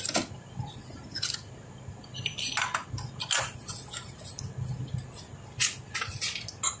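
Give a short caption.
Scattered clicks and scrapes of hands and a metal tube box spanner working around a car's gearbox-mounted reverse light switch.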